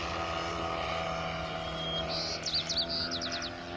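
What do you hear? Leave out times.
DA-100 100cc single-cylinder two-stroke petrol engine and propeller of a giant-scale RC aerobatic plane.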